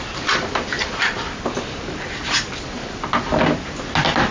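Plastic USB power banks being handled and set down on one another: a string of light clicks and knocks, with a louder cluster of knocks near the end.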